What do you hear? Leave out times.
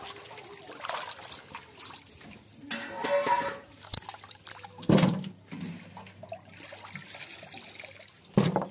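Raw chicken pieces being washed by hand in a metal basin of water: irregular splashing, and water dripping back into the basin as pieces are lifted out.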